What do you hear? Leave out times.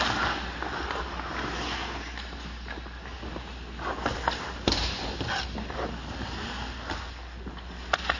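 Ice hockey skates scraping and carving on ice, with scattered sharp clacks of sticks and puck hits, over a steady low hum.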